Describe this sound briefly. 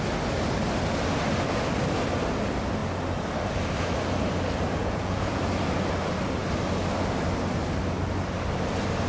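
Sea waves washing and wind on the microphone, a steady rushing noise.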